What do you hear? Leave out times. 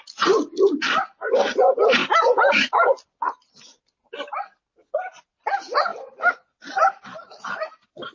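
Dogs barking in short, irregular barks while crowding to be handed their preventative chews.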